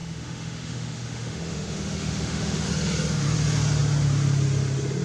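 A motor vehicle driving past, its low engine hum growing louder to a peak about three and a half seconds in and then easing off slightly.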